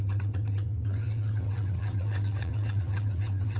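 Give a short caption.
Wire whisk stirring thick chocolate pudding in a stainless steel pot: a fast, continuous scraping and clinking of the wires against the metal.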